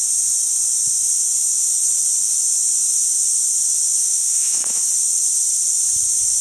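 Lawn sprinkler system spraying water: a steady, high hiss of spray. There is one faint click about halfway through and a brief louder low rush just before the end.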